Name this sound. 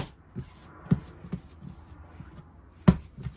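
tapping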